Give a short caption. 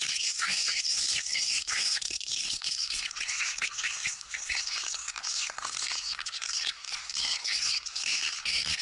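Swiftlet lure sound, the 'suara inap' roosting call in its baby-swiftlet version: a loud, unbroken chorus of high chirps and twittering with rapid clicks mixed in. It is the kind of call played in swiftlet houses to draw swiftlets in to roost.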